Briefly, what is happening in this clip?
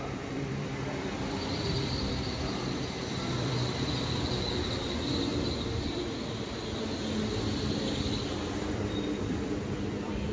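Great Western Railway passenger train moving along the platform close by, with a steady low rumble and hum.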